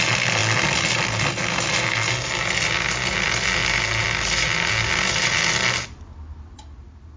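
Bare oval loudspeaker driver blaring harsh, heavily distorted, buzzing audio, which cuts off suddenly about six seconds in; a faint click follows. The distortion is the sign of the speaker failing.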